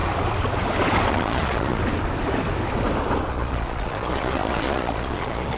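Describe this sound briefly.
Columbia River water rushing, with wind buffeting the microphone.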